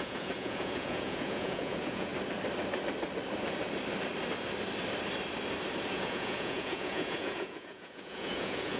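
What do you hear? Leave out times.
Freight train of empty covered hopper cars rolling past, steel wheels clattering over rail joints in a continuous rumble.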